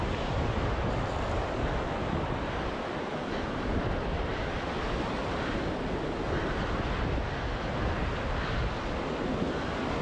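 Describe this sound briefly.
Ocean surf breaking and washing over a rock ledge in a steady rush of white water, with wind buffeting the microphone.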